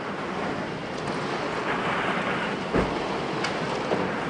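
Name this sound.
clothing rustle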